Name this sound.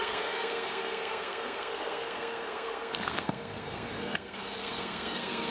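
drone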